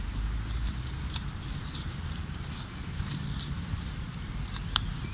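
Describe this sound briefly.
Scattered small clicks, scrapes and rustles of a gloved hand working loose soil and grass and handling a small metal tool around a buried landmine, over a steady low rumble.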